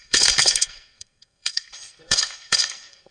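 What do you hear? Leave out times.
Submachine gun and AK-pattern rifle fire: several short full-auto bursts.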